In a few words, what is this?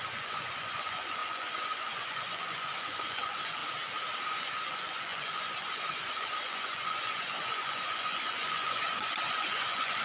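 insects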